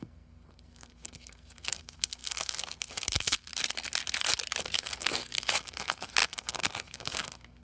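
Foil Pokémon trading card booster pack wrapper crinkling and tearing as it is ripped open by hand. The noise starts about one and a half seconds in and stops shortly before the end.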